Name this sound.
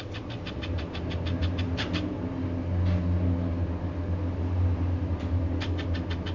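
autofocus motor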